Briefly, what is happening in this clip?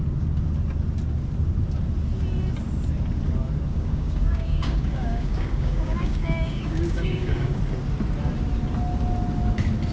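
Steady low rumble inside a parked Airbus A330-900neo airliner cabin as passengers file out, with faint clicks and rustles.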